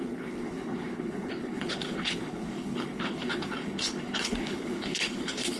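Lipstick packaging being opened by hand: scattered light clicks and crinkles, the sharpest just past the middle, over a steady low hum.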